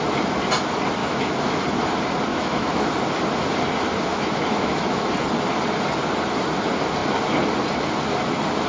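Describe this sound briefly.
Hail and rain pounding steadily on the house, an even, unbroken roar.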